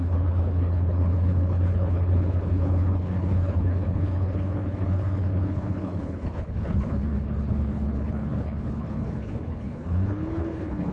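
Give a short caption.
Heavy diesel dump truck's engine heard from inside the cab while driving, a steady low drone.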